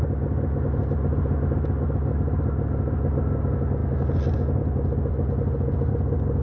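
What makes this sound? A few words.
snowmobile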